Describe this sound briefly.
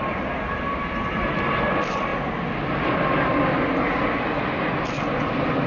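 Boeing 787 Dreamliner's twin jet engines on final approach with the landing gear down.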